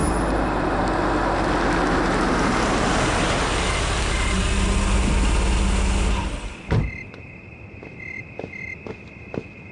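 A car's engine and tyre noise running steadily as it pulls up, fading out, then a car door shutting with a single loud slam about six and a half seconds in. Afterwards faint ticks and a thin steady insect chirp.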